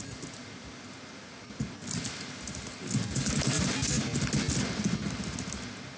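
Typing on a computer keyboard: a few lone key clicks, then a quick run of clattering keystrokes from about one and a half seconds in that lasts about four seconds.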